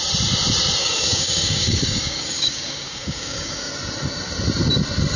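Model jet turbine of a scale BAE Hawk running as the model taxis on grass. A high whine dips in pitch in the middle and rises again near the end, over low gusty noise.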